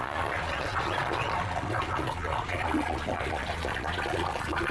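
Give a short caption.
Hatchling turtles paddling and scrambling in shallow water in a plastic tub: a busy run of small splashes, drips and clicks, over a steady low hum.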